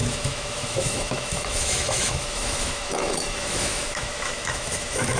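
Painted wooden furniture panels and small screws being handled on a table: soft rubbing and scattered light clicks as screws are set into pre-drilled holes by hand, with a couple of louder knocks about three and five seconds in.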